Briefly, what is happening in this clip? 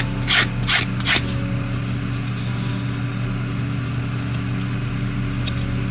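Sanding stick rubbed over a plastic model-kit part in short, quick strokes.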